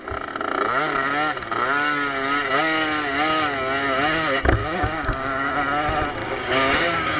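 A 50cc two-stroke automatic youth motocross bike's engine revs up about half a second in, then rises and falls with the throttle as it is ridden hard over the dirt track. Two loud knocks come about four and a half seconds in and near the end.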